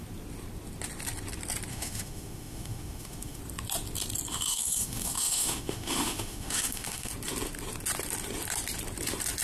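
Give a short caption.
Crisp coffee biscuits being handled in a thin clear plastic tray.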